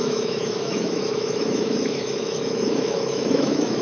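The hummer (sowangan) on a kite flying overhead, giving a steady drone that wavers slightly in strength.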